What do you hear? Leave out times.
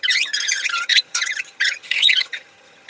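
Fast-forwarded voices.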